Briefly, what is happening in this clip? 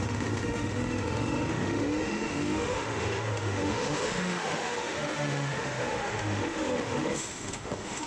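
1986 Johnson 50 hp two-stroke outboard motor running on a garden-hose water supply.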